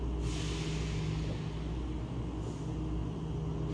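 A steady low mechanical hum, with a hiss that starts about half a second in and fades over a second or so, and a fainter hiss near the end.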